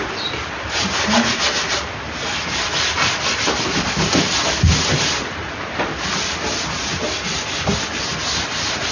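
A cloth rag rubbing back and forth over a solid oak tabletop, wiping back wet gel stain along the grain: faint, repeated swishing strokes. A single soft knock about four and a half seconds in.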